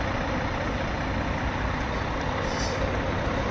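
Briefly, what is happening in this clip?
Diesel coach engines idling in a steady low rumble.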